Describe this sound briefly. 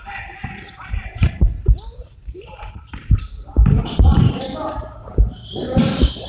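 A basketball bouncing on a hardwood gym floor during play, in a run of irregular thuds, with voices in the background of a large gym.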